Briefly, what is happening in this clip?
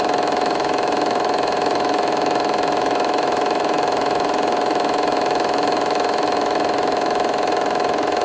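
8mm film projector running with a steady, unchanging mechanical hum.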